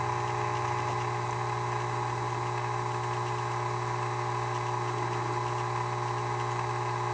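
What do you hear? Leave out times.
Aquarium pump humming steadily, a low even drone that does not change.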